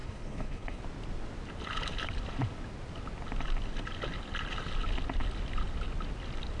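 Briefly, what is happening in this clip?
A hooked fish splashes at the surface beside a fishing kayak as it is reeled in and lifted aboard, with light clicks from the reel and gear.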